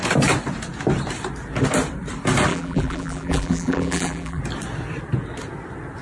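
Built-in closet doors being opened and handled: a series of sharp knocks and rattles, about half a dozen in the first four seconds, dying away after that.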